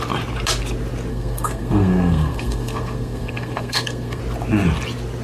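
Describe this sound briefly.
Close-miked eating sounds from gnawing pork baby back ribs: repeated sharp wet smacks and clicks as the meat is bitten and sucked off the bone and chewed. Three short hums fall in pitch in between.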